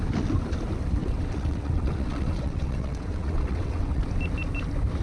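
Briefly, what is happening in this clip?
Wind buffeting the microphone over the wash of a choppy sea around a small fishing boat, a steady low rumble.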